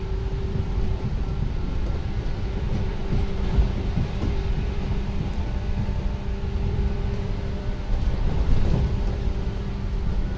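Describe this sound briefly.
113 series 0 subseries electric train running at steady speed: a continuous low rumble of the wheels and bogies, with a steady motor whine over it.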